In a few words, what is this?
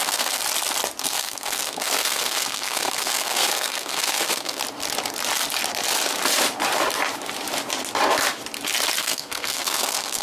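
plastic bag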